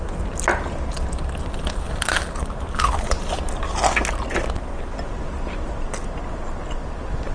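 Close-miked biting and chewing of crispy pork with fresh vegetables: sharp crunches, the loudest about half a second in and just under two and a half seconds in, with softer crunching and chewing between.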